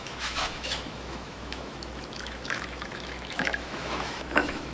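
Hot coffee poured from an enamelware coffee pot into china cups, a trickling pour broken by a few short light knocks.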